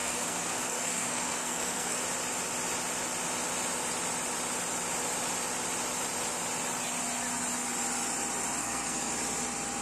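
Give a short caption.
Sonalika tractor's diesel engine running steadily at raised speed, around 1,500 rpm on its gauge, while the PTO speed is being set.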